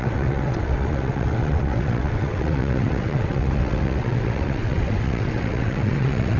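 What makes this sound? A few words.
boat motor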